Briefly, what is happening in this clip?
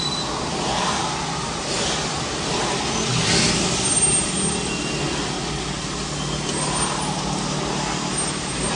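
Road traffic in a slow jam: a steady low engine hum.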